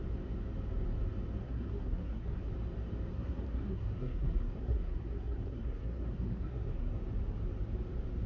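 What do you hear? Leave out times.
Resort tram running along its track, heard from inside the car: a steady low rumble with a faint steady whine above it.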